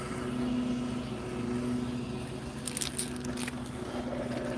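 Steady engine and road hum inside a car's cabin while driving, with a few faint clicks about two and a half seconds in.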